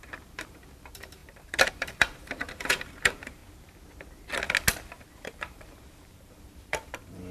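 Plastic cable cover pieces being snapped together by hand: a run of sharp plastic clicks and knocks, with louder clusters about one and a half, two and a half and four and a half seconds in.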